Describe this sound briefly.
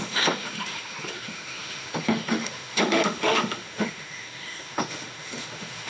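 Metal hydraulic fittings and adjustable wrenches clinking, rattling and scraping as they are handled and set down on a tractor's sheet-metal hood while plumber's tape is wound on and the fittings are screwed together. The clinks come in several short clusters.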